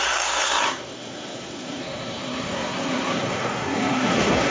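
AC TIG welding arc on 7075 aluminum, buzzing loudly for just under a second in a short spot weld, then cutting off. A steady machine hum carries on after it, with a brief soft bump near the end.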